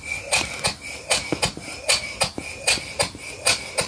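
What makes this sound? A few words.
beam engine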